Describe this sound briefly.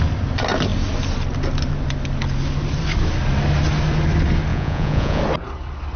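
Van running, a steady low rumble with repeated knocks, clatters and rattles over it.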